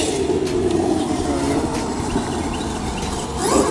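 Traxxas X-Maxx electric RC monster truck driving across grass, its motor and drivetrain whining and wavering in pitch with the throttle. A brief sharp rise and fall in pitch comes just before the end, the loudest moment.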